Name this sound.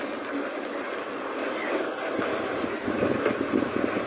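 road traffic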